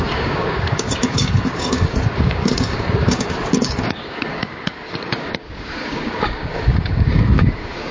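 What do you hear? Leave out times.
Low rumble of wind on the microphone, with scattered light clicks and taps from handling a metal bowl and setting dough into a floured cast-iron camp oven.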